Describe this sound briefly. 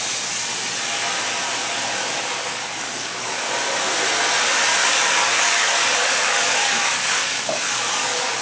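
Gloved hands scrubbing a mat against a stainless steel sink, with a few sharp knocks.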